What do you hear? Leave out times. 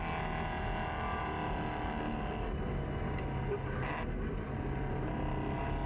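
Porsche 944 Spec race car's four-cylinder engine at race pace.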